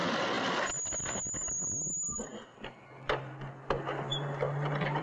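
A taxi's brakes squealing in a high, steady tone for about a second and a half as it pulls up. Its engine then idles with a low, steady hum, and a couple of sharp clicks come as a door opens.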